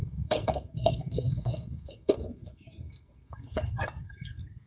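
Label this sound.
clinking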